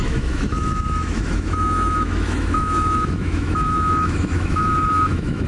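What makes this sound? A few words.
reversing alarm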